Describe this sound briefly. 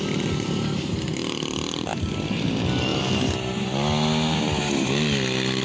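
Dirt bike engines running.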